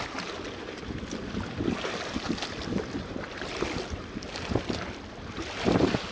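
Wind buffeting the microphone over water lapping and sloshing against shoreline rocks, with scattered soft bumps and a louder one about six seconds in.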